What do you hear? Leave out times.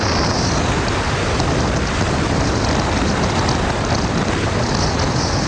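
Steady wind rush and engine drone of a KTM 390 Adventure's single-cylinder engine cruising at highway speed, about 115 km/h, with wind buffeting the microphone.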